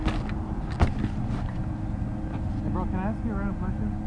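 Suzuki DR200 single-cylinder motorcycle engine idling steadily at a low level, with one sharp click about a second in. A faint voice is heard near the end.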